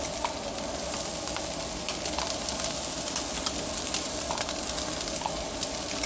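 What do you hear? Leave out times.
Carne asada and cheese-topped corn tortillas sizzling on a Blackstone flat-top griddle: a steady frying hiss scattered with small pops and crackles, over a faint steady hum.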